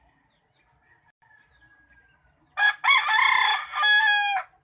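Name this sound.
rooster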